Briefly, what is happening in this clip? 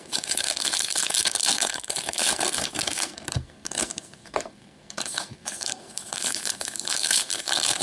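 Foil wrappers of Panini NASCAR trading card packs being torn open and crinkled by hand, in several crackling bursts with short pauses between them.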